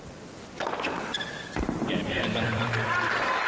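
Tennis ball struck hard by a racket on a serve, a sharp crack, followed about a second later by a second sharp ball impact; a soft low thud comes shortly before, and crowd noise rises after the second hit.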